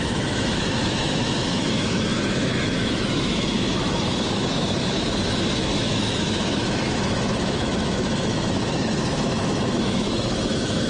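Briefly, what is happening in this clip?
Landed helicopter running close by, a loud, steady engine and rotor noise that does not change.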